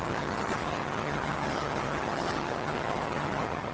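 City street traffic noise: a steady hum of passing cars.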